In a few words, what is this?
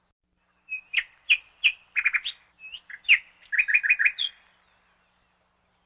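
bird chirps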